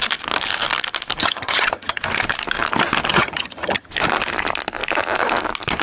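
Clear plastic bag crinkling and rustling as it is handled, a dense run of irregular crackles that stops near the end.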